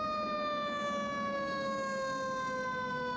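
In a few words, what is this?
fire engine siren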